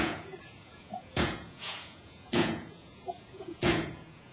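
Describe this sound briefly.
Wooden drumsticks striking a snare drum in slow free strokes with alternating hands, each stick let bounce back up off the head.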